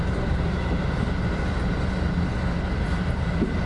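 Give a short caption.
Steady running noise heard inside a limited express train car moving at speed, with wheels on the rails and occasional faint rail clicks.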